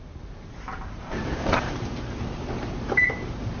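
Timer beeping once, a short high tone near the end, over a low steady hum, with a brief rustle or knock shortly before. The beep signals that the bread's baking time is up.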